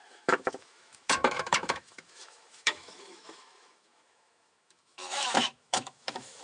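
Plywood shelf unit knocking and scraping against the car's plastic interior trim as it is handled: a series of wooden knocks and rubs, with a longer burst of scraping about five and a half seconds in.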